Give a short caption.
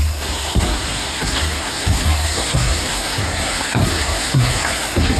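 A steady hiss of outdoor forest ambience.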